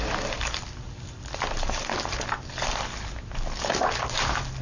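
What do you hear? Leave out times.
Fluffy butter slime mixed with clay and shaving cream being kneaded, squeezed and pulled apart by hand: irregular sticky crackling and squishing, with a few sharper snaps.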